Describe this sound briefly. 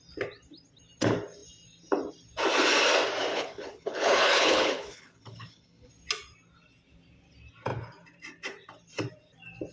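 Hands handling a small homemade wooden frame and motor mount: scattered light clicks and knocks of the parts.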